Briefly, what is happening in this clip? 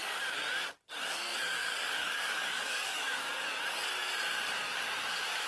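Milwaukee M12 Hatchet 6-inch battery pruning saw, a small brushless chainsaw, running steadily as its chain cuts through a thick log to finish the cut.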